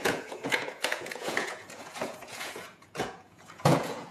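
Clear rigid plastic packaging tray from a trading-card collection box being handled, crackling and clicking repeatedly, then set down on a table with a loud knock near the end.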